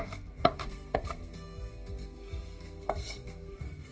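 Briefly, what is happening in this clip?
Chef's knife chopping garlic on a wooden cutting board.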